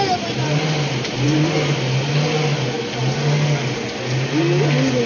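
Steady hiss of light rain, with faint indistinct voices and a low hum that swells and fades about once a second.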